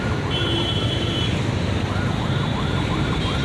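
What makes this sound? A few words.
jet airliner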